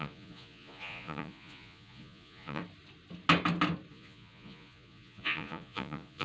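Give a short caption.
Spatula stirring and pressing a thick rice-flour mixture in a nonstick wok, breaking up lumps, with irregular knocks and scrapes against the pan.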